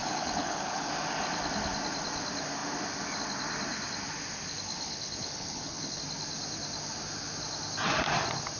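Steady chorus of insects, with a rapid pulsing chirp repeating in short runs about once a second over a constant high hiss. A brief, sharp noisy burst about eight seconds in is the loudest moment, followed by a couple of faint clicks.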